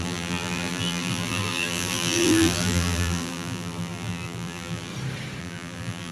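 Road traffic: motorcycles passing, one louder pass swelling about one and a half to two and a half seconds in and then fading.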